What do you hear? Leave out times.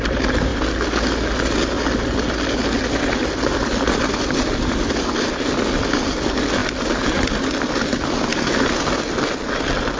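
Mountain bike rolling along a dirt trail: steady noise of the tyres with many small clicks and rattles from the bike.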